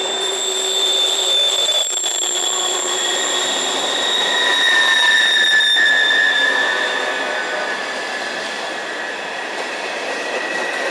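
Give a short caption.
CSX freight train of two diesel locomotives pulling 85 cars passing close.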